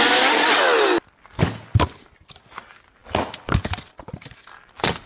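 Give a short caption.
Ryobi electric chainsaw with a new chain cutting through firewood, its motor pitch wavering as it bites.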